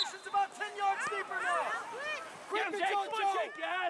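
Several voices shouting and calling out over one another from the sideline.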